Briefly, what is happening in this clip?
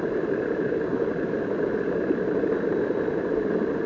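Steady, muffled rushing of river current, heard underwater through the camera's submerged housing.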